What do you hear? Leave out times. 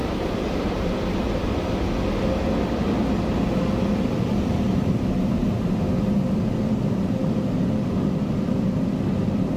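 On-board Premier dryer blowers on an Istobal Flex-5 touchless car wash gantry, running steadily as the gantry passes over the car, heard from inside the car.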